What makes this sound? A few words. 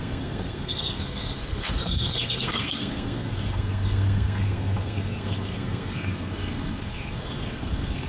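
pneumatic signal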